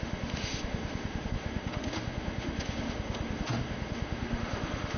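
A few short, sharp clicks and taps from handling things at a computer desk, the loudest a little past the middle, over a low steady hum with a fast low pulsing.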